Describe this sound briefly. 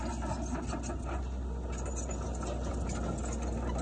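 Diesel engine of a Komatsu D31PX crawler dozer running steadily, with many short clanks and rattles over the engine drone.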